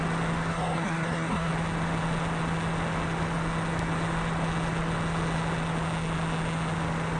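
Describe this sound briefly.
Radio-controlled model plane's motor and propeller, recorded from the plane itself by its on-board camera.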